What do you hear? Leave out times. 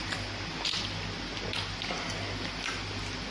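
Close-miked eating sounds.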